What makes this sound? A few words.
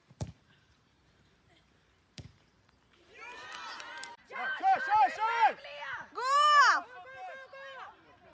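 soccer ball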